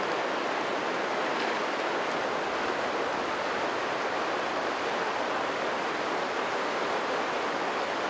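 A fast river rushing steadily over rocks.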